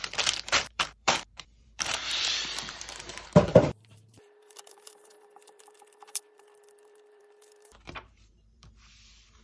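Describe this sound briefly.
Cardboard LEGO box and sealed plastic bags of bricks being handled, with crinkling, rustling and tearing plastic, loose bricks clicking, and a few sharp knocks.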